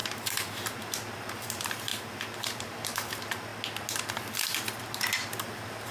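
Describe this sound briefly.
Anti-static bag crinkling and crackling in quick, irregular bursts as it is unwrapped by hand from a 2.5-inch SSD.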